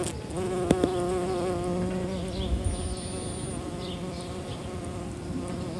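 A buff-tailed bumblebee (Bombus terrestris) buzzing in flight, a faint low hum with a stack of overtones, starting just after the beginning and fading a little over the last couple of seconds. A single sharp click about half a second in is the loudest sound.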